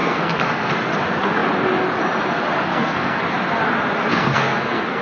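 Steady hubbub of a busy mall food court: many voices blending into a continuous murmur, with a few light clicks of tableware.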